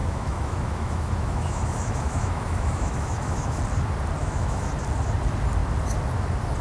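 Marsh-side outdoor ambience: a steady low rumble under a soft hiss, with faint high-pitched chirps around one and a half to two and a half seconds in and a few short high ticks near the end.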